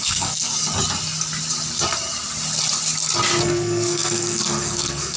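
Vadai frying in hot oil in a steel kadai: the oil sizzling and crackling with small pops while a wire-mesh strainer lifts the fried vadai out. A low steady hum sits underneath, a little stronger from about halfway.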